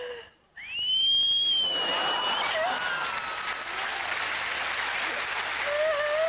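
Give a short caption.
A woman lets out a high, rising wail of exaggerated mock crying.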